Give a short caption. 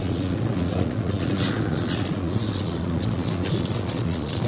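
Young kittens squirming and nursing against their mother on a cloth in a cardboard box: soft scratching and rustling with scattered short clicks, over a low steady rumble.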